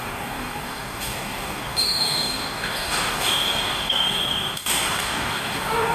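Badminton doubles rally in a large hall: shoes squeaking on the court floor in short high squeaks, and sharp racket hits on the shuttlecock, the loudest about four seconds in.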